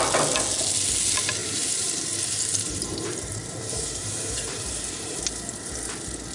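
Butter melting and sizzling in a hot nonstick frying pan: a steady hiss with a few faint small pops.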